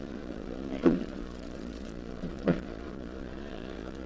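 A steady low hum runs throughout, with two short voice sounds about a second in and again near three seconds.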